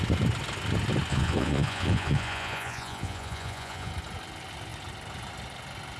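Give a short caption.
Diesel tractor engine running as it works a front-end loader carrying a stack of bricks.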